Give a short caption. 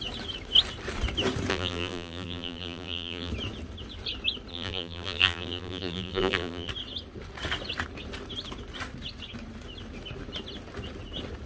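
A brood of Wyandotte chicks peeping continuously, a dense chatter of short high cheeps.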